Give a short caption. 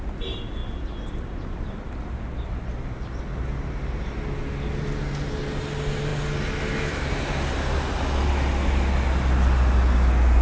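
Road traffic on a city street: steady traffic noise.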